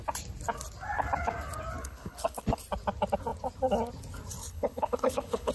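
Young gamecock stag (Thai x Aseel x Red Pama cross) clucking: a scattered series of short clucks, with a quicker run of them near the end.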